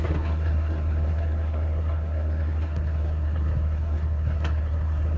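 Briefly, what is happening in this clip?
Powertrac Euro 50 tractor's diesel engine running steadily under load, driving a power harrow that churns through stony soil with a gritty rattle and scattered sharp clicks.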